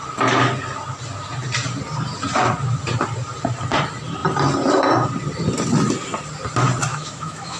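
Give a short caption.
Scattered knocks and clatter of kitchenware being handled.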